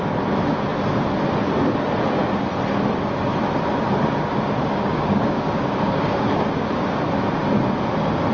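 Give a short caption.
Jōban Line electric train running at speed, heard from inside the passenger car.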